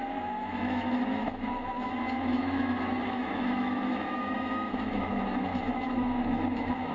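Race car engine heard from inside the cabin under hard acceleration, its pitch climbing in long pulls and dropping back at each gear change.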